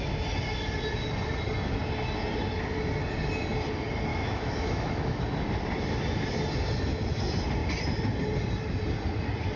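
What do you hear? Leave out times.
Freight train of autorack cars rolling past close by, a loud steady rumble of steel wheels on the rails, with high-pitched wheel squeal coming and going.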